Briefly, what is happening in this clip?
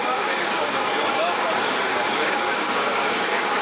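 Olive mill machinery running steadily, a continuous mechanical hiss and rumble, with many people, adults and children, talking over it at once.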